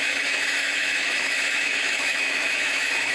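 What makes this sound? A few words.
hand mixer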